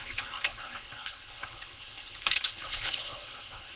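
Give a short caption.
Mountain bike rolling down a dirt trail.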